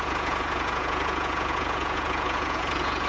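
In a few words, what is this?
tractor engine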